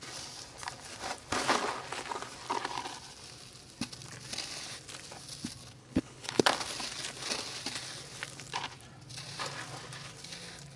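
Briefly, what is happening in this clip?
Hands crushing and crumbling water-soaked sand-cement lumps: a continuous wet, gritty crunching and crackling.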